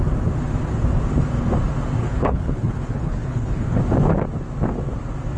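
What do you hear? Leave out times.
Wind buffeting the microphone over the steady low rumble of a ship under way, with rushing sea water; a few stronger gusts come through briefly.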